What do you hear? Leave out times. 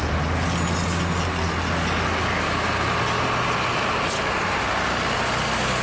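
School bus engine running steadily close by.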